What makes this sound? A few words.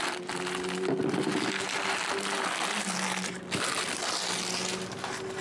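wrapper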